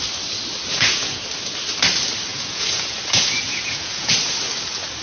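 Four short, sharp snaps or clicks, roughly a second apart, over a faint steady outdoor hiss, with a brief faint high chirp near the middle.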